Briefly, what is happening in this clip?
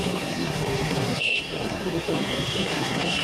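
Busy street traffic: a motorcycle engine running under a steady road noise.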